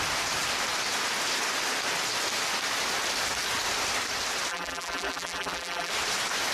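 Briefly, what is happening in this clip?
Heavy rain falling steadily, a dense, even hiss with no break.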